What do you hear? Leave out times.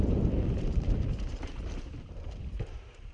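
Mountain bike descending a steep, rutted, sandy dirt trail: wind buffeting on the rider's camera microphone over tyre rumble and scattered rattles and clicks from the bike.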